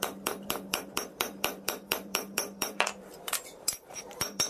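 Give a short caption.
Small hammer tapping a steel flat bar held in pliers on a steel anvil block, bending it into a curved door-latch piece.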